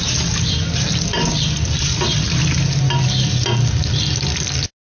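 Sliced onions sizzling in hot oil in a pressure cooker, stirred with a spatula that scrapes the pot's bottom several times. The sound drops out for a moment near the end.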